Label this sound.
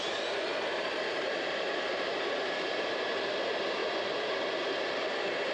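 vacuum cleaner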